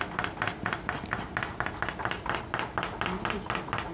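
Soft pastel stick scratching across paper in quick, even back-and-forth strokes, about five or six a second.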